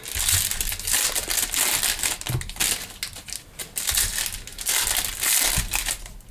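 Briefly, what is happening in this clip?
Foil trading-card pack wrappers crinkling in fits and starts as they are handled and torn open.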